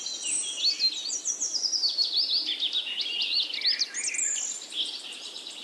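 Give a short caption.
Birdsong.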